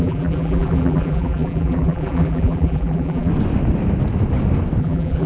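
A car's steady low rumble of road and wind noise while driving, with faint scattered ticks.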